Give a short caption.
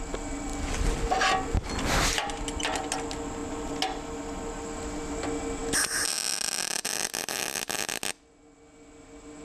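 Lincoln Electric Power MIG 210 MP MIG-welding thin steel tube.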